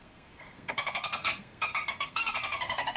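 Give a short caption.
Dolphin calls.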